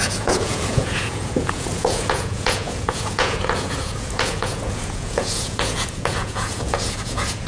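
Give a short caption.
Chalk on a blackboard as an equation is written out: faint, irregular taps and short scratches of the chalk stick against the board.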